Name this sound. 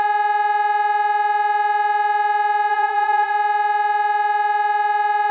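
siren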